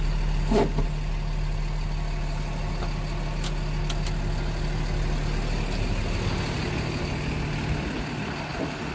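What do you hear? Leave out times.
Ford F-750's Cummins 6.7-litre diesel idling steadily as the PTO is engaged to drive the boom's hydraulics.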